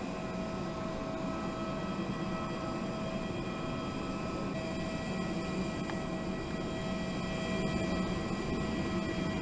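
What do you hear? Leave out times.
Airliner turbine running on the apron: a steady high-pitched whine made of several fixed tones over a broad rushing hiss.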